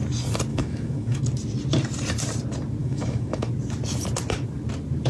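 Football trading cards handled and flipped one behind another: faint scrapes of card stock sliding over card stock and small clicks, with one sharper click a little past the middle.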